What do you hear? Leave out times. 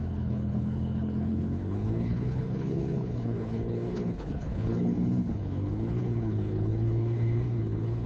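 Side-by-side UTV engine revving up and dropping back over and over as the throttle is worked.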